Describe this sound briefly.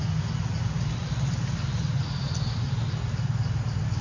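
Outdoor ambience: a constant high-pitched insect drone over a steady low rumble.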